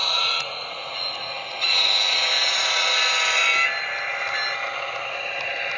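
Train horn sounding near a grade crossing: a short blast at the start, then a longer blast about one and a half seconds in. After that comes the steady running sound of the passing train.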